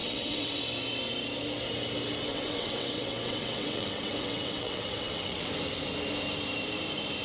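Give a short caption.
Airbus H135 helicopter's turbine engine starting up: a high-pitched whine climbs steadily in pitch over a continuous running noise as the turbine spools up and the main rotor turns.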